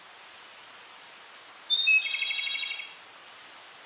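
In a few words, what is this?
flycatcher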